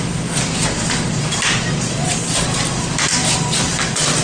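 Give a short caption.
Aluminium underarm crutches clicking as someone walks on them.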